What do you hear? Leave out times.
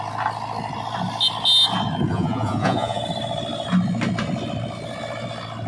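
Diesel engines of a JCB 3DX backhoe loader and a Sonalika DI 35 tractor running, with a bucket of soil tipped into the tractor trolley and a few sharp knocks. The tractor engine revs up in several swells as it pulls away with the loaded trolley.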